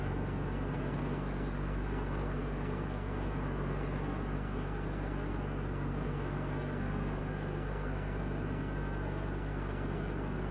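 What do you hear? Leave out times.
Allis-Chalmers WD45 tractor engine running steadily under load while pulling a grain drill.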